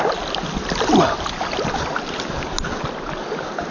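River water sloshing and splashing around a wading angler's legs and landing net while a big brown trout is played at close range, with one sharp click about three seconds in.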